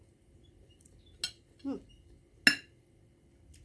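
A fork clinking against a plate of noodles three times, sharp short clicks, the second the loudest.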